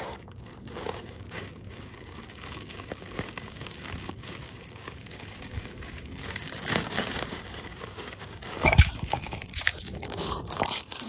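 Fingers crinkling and scratching a clear plastic inflated packing air pillow: a continuous crackly plastic rustle, with one sharp thump about nine seconds in.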